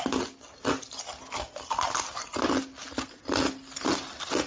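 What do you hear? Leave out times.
Hard chunks of frozen ice crunched and chewed between the teeth.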